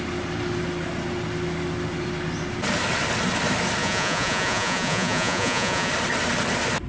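Water pouring into a rock-lined garden pond, a steady rushing splash that comes in suddenly about two and a half seconds in. Before it, a steady low hum over the faint run of a shallow garden stream.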